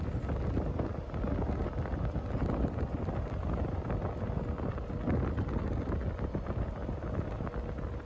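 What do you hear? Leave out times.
Wind buffeting the microphone on a moving golf cart, a steady low rumble, with the cart's running noise and a faint steady hum beneath it.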